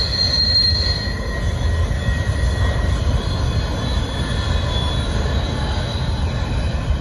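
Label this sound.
train wheels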